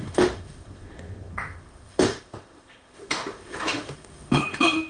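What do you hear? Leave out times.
Cookware being handled: a few sharp clicks and knocks of a stainless steel pot and kitchen utensils.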